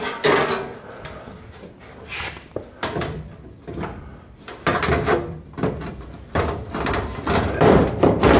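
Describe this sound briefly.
Thin sheet-steel panel being handled and shifted against a car body: irregular clanks and scrapes of metal.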